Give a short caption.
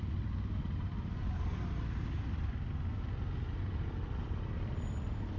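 Street traffic: vehicle engines running with a steady low rumble and the noise of passing traffic.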